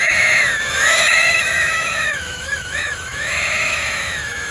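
Micro quadcopter's four 1104 8000KV brushless motors and tri-blade props whining in flight, the pitch rising and falling again and again as the throttle is worked to hold a hover.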